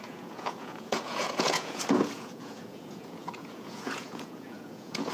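USPS Priority Mail cardboard box being handled and opened: a few short scrapes and knocks, the loudest a little over one and a half seconds in, with quieter handling noises after.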